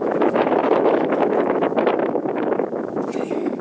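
Wind buffeting the microphone: a loud, steady rushing noise with a gusty flutter.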